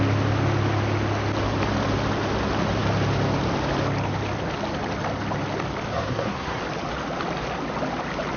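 Mountain creek rushing over granite boulders, a steady hiss and splash of running water.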